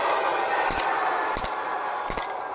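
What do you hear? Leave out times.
Spring-loaded automatic center punch snapping against a tin can.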